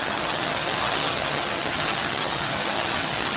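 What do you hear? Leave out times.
Fountain water jets spouting and splashing back down into the pool: a steady rush of falling water.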